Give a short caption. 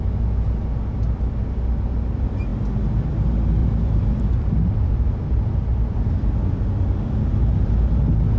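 Steady low rumble inside a coach bus cabin from the bus's running engine.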